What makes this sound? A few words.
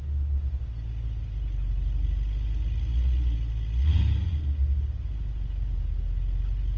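car engine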